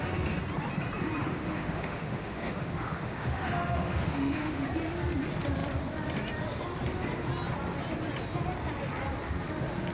Emei St., Wanhua Dist., Taipei City - SoundWalk
Taipei City, Taiwan, 31 October 2012